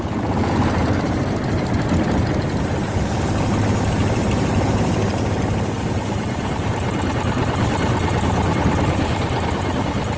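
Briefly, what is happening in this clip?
Long-tail boat engine running steadily at speed, with a fast, knocking low throb under a broad hiss of wind and spray.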